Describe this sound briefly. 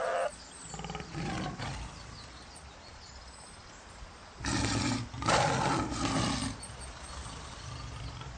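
Tiger roaring and growling, a run of loud roars with short pauses between them.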